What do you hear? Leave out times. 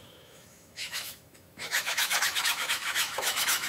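Fine tip of a squeeze glue bottle rubbing and scratching along a strip of card stock as glue is laid on.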